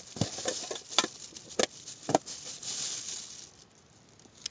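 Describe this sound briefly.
Rustling and handling of small objects, with several sharp clicks and knocks, while a flashlight is being put together by hand.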